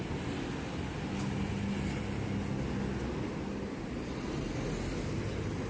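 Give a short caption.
City street traffic noise: a steady low rumble of cars and engines.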